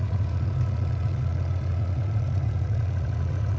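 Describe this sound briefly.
Tractor engine running at a steady speed, powering a peanut thresher that is threshing peanut vines, with a steady higher whine over the low engine hum.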